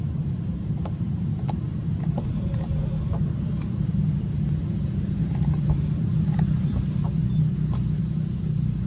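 A steady low rumble like a motor running, with a thin steady high tone above it and scattered light clicks.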